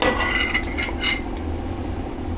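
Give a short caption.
A spoon clinking against a ceramic mug as it scoops, in three quick clusters of sharp clinks, each with a short ring.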